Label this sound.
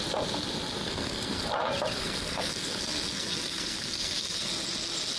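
frying fish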